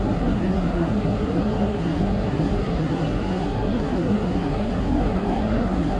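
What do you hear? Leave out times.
The car ferry Kuniga's diesel engines and propellers running in a steady deep drone as she manoeuvres close alongside the quay, with water churning at the stern.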